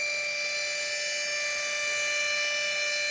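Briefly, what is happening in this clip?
Fire siren sounding one long, loud note.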